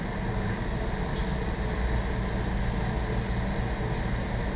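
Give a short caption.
Building ventilation running, a steady low hum with an even hiss above it.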